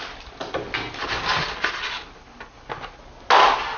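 Rustling and small clicks as a cardboard box of dry angel hair pasta is handled. About three and a half seconds in comes one short, loud, rushing noise that fades quickly.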